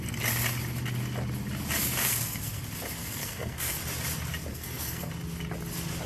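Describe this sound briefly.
Wheels rolling over rough, cracked asphalt, with a steady low hum and continuous small rattles and clatters from the moving frame.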